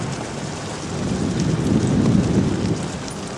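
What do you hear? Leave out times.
Steady wet hiss of wheels rolling over a rain-soaked road.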